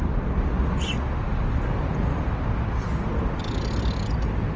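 Steady low rumble of road traffic on the concrete bridge overhead, with brief faint hissing about a second in and again around the fourth second.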